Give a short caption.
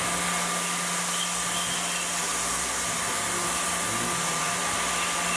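CNC mill spindle running a small end mill through an aluminum part, with a steady hum and a constant hiss of coolant spray.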